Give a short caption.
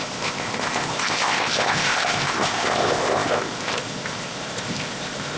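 Shallow creek water splashing irregularly as a golden retriever wades through it, over the stream's steady trickle.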